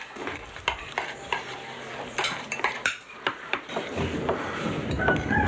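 Scattered light clinks and clicks of dishes and utensils at a table, and from about five seconds in a rooster crowing, one long held call.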